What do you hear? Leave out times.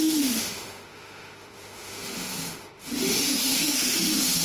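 Small paint roller rolling wet paint over a smooth filled wall.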